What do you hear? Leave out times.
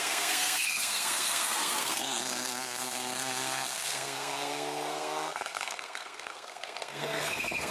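Mitsubishi Lancer Evo IX rally car's turbocharged four-cylinder engine revving hard, climbing and dropping in steps through gear changes.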